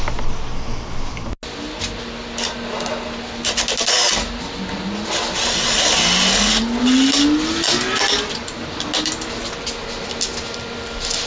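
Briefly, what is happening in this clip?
Power drill driving screws through pulley bearings into a pine beam in several short runs, the motor's pitch rising as it speeds up, with clicks and knocks of handling between runs.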